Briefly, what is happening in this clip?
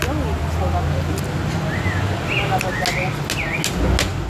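A metal spoon chopping diced ripe avocado in a bowl, its edge knocking against the bottom of the bowl with sharp clicks.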